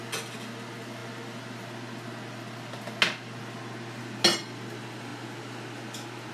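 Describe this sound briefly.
Kitchen handling sounds: a few sharp knocks.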